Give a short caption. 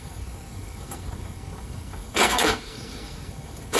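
Plastic bag of grated cheese rustling as cheese is shaken out of it onto a pizza.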